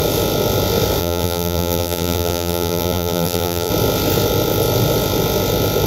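Steady low hum and rumble with a faint hiss, unchanging throughout, with a faint tick about halfway through.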